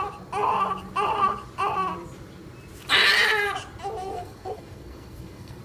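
Newborn baby crying in short, repeated wails for the first two seconds. One louder cry comes about three seconds in, followed by a few weaker whimpers before the crying stops.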